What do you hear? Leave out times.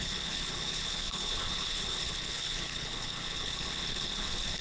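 The engine of a two-wheel-drive off-road motorcycle running steadily, with a steady high whine over it.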